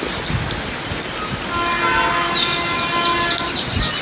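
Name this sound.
train horn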